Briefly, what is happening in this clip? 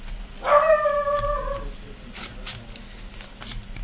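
Hockey trading cards being flipped through by hand, with soft slides and light clicks of card against card.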